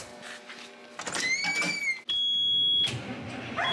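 Truck cab warning buzzer sounding a steady high beep for most of a second past the middle, cutting off suddenly, then starting again near the end as the truck is readied to start in deep cold. Before it, a faint steady hum and a short rising-and-falling whistle.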